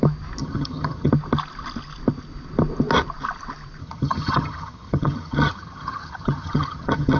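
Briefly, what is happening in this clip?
Kayak being paddled: water splashing and dripping off the paddle.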